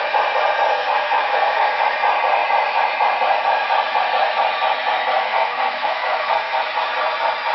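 Model train, a Broadway Limited Santa Fe 2-8-2 steam locomotive pulling reefer cars, running steadily around the layout track with an even, fast rhythmic clatter.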